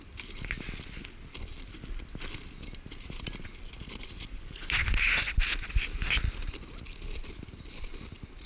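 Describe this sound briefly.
Crampon-shod boots crunching and scraping on glacier ice in an uneven walking rhythm.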